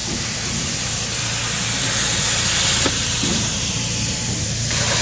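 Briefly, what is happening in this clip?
LGK-63IGBT inverter plasma cutter on a CNC plasma table, its torch arc hissing steadily as it cuts through thin sheet metal, over a steady low hum.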